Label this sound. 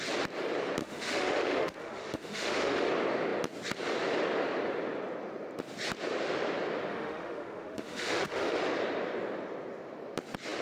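fireworks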